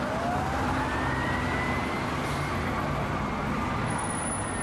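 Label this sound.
siren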